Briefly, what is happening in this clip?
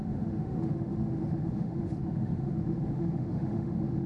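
Steady cabin drone of a Boeing 777-200LR's GE90 engines and airflow, heard inside the cabin in flight, with a steady low hum running through it.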